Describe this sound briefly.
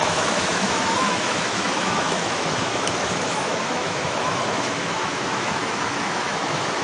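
Steady rush of a small waterfall and stream water pouring over rocks into a pool.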